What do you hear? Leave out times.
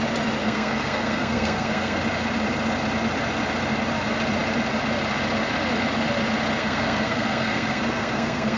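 Engines of a combine harvester and a JCB backhoe loader running steadily, a constant low hum.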